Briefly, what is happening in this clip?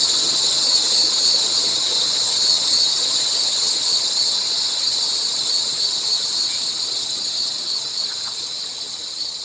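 Steady, high-pitched chorus of chirring insects, an unbroken shrill drone.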